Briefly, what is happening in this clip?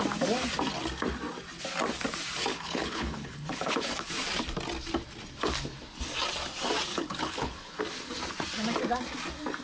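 Long thin wooden rolling pins rolling over floured wooden boards as flatbread dough is rolled paper-thin: a busy patter of clacks and knocks from the pins striking the boards, mixed with dry rubbing and scraping.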